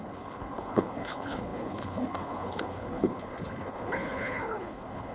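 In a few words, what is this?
cat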